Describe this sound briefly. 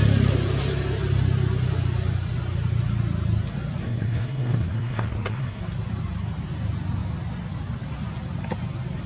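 Steady high-pitched drone of insects.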